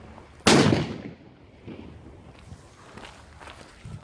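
Pyrostar Bomberos 2.0 firecracker going off once with a single loud, sharp bang under a second in, its echo dying away over about half a second.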